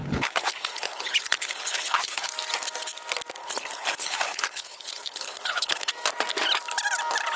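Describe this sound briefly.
Plastic wrapping crinkling and crackling as it is peeled off a new skateboard, many small close crackles.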